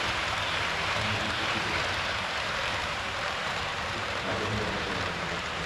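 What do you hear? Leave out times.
HO-scale model trains running on the layout.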